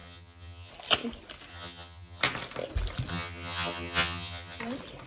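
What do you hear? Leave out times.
Plastic foil wrapper of a Pokémon trading card booster pack crinkling in the hands, with irregular sharp crackles as it is worked open and cards are handled.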